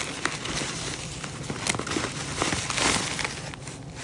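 Hands rustling a cloth drawstring dust bag and the tissue paper around it while untying and pulling the bag open: soft crinkling with small handling clicks, and a louder rustle about three seconds in.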